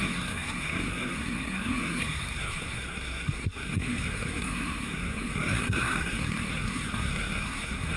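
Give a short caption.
Enduro dirt bike engine running, heard from on board while riding a rough dirt trail.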